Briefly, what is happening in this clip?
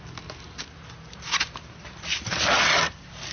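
A few light clicks of handling.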